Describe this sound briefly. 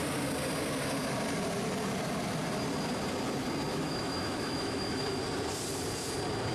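Shay geared steam locomotive.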